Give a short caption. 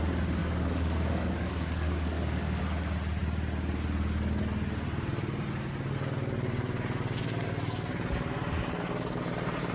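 Police helicopter circling overhead, its rotor and engine a steady low drone.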